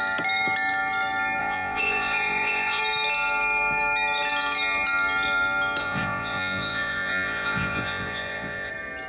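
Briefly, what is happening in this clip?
Hand-held cylindrical wind chime swung gently, its rods struck at irregular moments so that many clear, overlapping tones ring on and shimmer together.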